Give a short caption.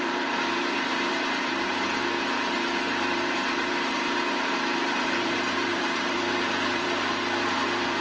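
Vertical milling machine running steadily with an even motor hum.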